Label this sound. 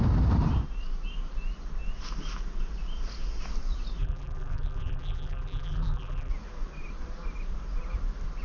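birds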